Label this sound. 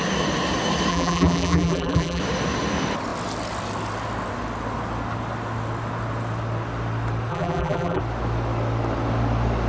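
tram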